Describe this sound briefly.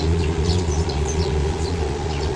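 Steady low engine hum.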